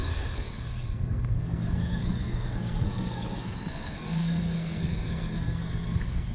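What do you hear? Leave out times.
Radio-controlled electric trucks driving on packed snow.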